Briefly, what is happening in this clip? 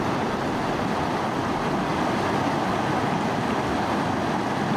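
River rapids: fast water rushing steadily over and around rocks.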